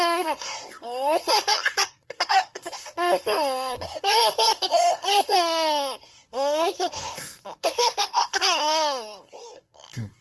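A baby laughing in several long bouts of high-pitched laughter, with short breaks between them.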